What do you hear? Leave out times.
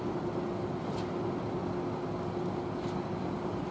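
Steady diesel drone of a line of idling concrete mixer trucks, with one constant humming tone over the engine noise.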